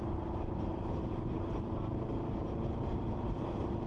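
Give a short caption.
Honda CBR sport motorcycle's engine running at a steady cruise, its note drifting slowly up and down in pitch, under a steady rush of wind noise on the camera's microphone.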